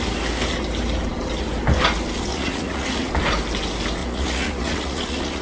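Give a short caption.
Moist cornbread dressing being stirred and folded with a spatula in a bowl: a steady wet squishing, with a few light scrapes of the spatula against the bowl.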